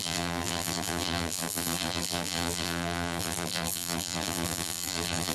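Popcorn kernels popping in a pot covered by a glass lid: quick sharp pops, a few at first and then coming thick and fast from about a second in, over a steady hiss.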